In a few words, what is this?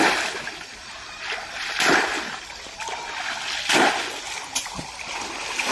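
water splashing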